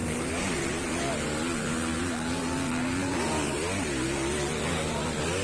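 Motocross bike engines revving hard and rising and falling in pitch as bikes race past and take the jump, several engines overlapping.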